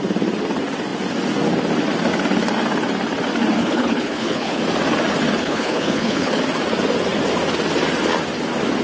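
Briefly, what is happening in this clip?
Seahawk helicopter hovering close by during a vertical replenishment at sea. Its rotors and turbines make a loud, steady din, mixed with wind and sea noise.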